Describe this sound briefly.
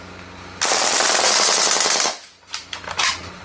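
WELL G55 (MP5K-style) gas blowback airsoft submachine gun firing.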